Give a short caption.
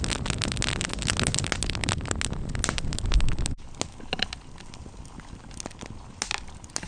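Dog chewing a wooden stick.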